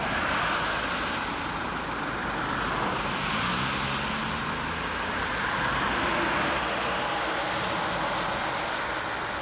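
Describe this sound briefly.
Road traffic.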